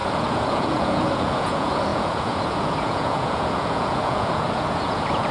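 Steady outdoor background noise, an even rush with no distinct event, and a couple of faint short high sounds near the end.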